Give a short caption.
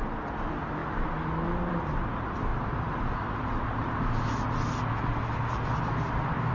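City street traffic: vehicle engines running and passing.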